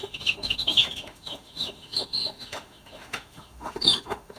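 Baby chicks peeping: a rapid, continuous string of short, high-pitched cheeps, with a few scattered knocks.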